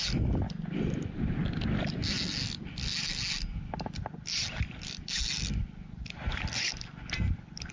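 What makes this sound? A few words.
fishing reel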